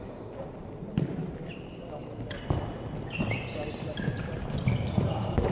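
A handball bouncing on the indoor court floor several times, with short high shoe squeaks and players' calls echoing in an empty hall. A louder thud comes near the end.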